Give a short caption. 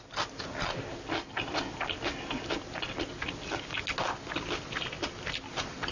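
Close-up eating sounds of ramen noodles and sausage from Korean army stew.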